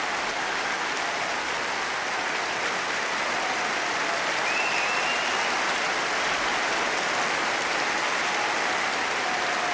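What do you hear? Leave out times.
Large concert-hall audience applauding steadily and densely in a long ovation at the close of a piano concerto, with a few faint calls rising over the clapping.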